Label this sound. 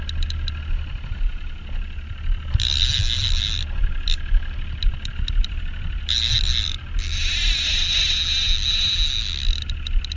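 fishing reel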